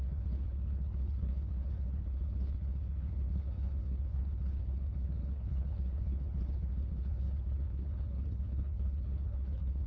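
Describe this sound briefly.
1985 Harley-Davidson FXRT's 1340 Evolution V-twin idling steadily with the bike stopped, a deep even rumble with no revving.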